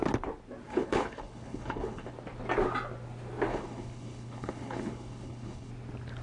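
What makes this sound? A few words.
handling noise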